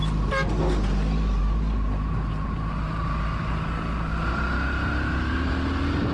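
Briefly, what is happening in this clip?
Road vehicle's engine and tyre noise while driving.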